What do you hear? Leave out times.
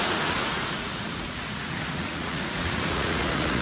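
Pacific surf breaking on a sandy beach, with foam washing up the shore: a continuous rush that swells and eases with each set of waves, dropping off briefly several times.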